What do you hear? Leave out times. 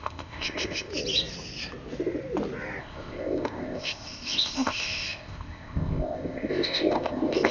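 Fancy pigeons cooing, a warbling low murmur of several birds, with a few sharp clicks and short bursts of higher chirping now and then.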